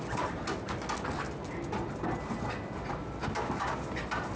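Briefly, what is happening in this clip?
Small terrier nosing and pushing a basketball across a lawn: irregular quick taps and clicks, with a few short pitched sounds mixed in.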